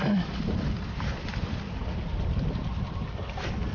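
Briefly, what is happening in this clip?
Wind buffeting the microphone, a steady low rumble, with light rustling of leaves and twigs as hands work through a shrub's branches.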